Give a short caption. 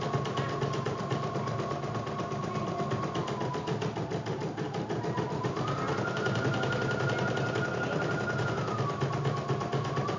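CNY E900 portable embroidery machine stitching a design: a fast, steady needle clatter with a motor whine that steps between a lower and a higher pitch several times.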